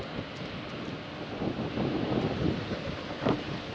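Outdoor ambience of steady wind noise on the microphone over a low rumble, with a short sharp knock about three and a half seconds in.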